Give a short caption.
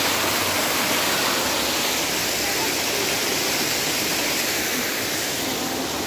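Small waterfall tumbling down a series of rock steps, giving a steady rush of water.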